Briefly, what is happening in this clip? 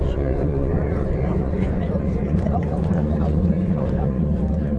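A low, steady rumble with a held tone above it, under faint, indistinct voices.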